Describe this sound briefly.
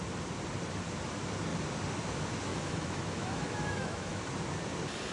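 Wahclella Falls pouring about 65 feet into its plunge pool: a steady, unbroken rush of falling water.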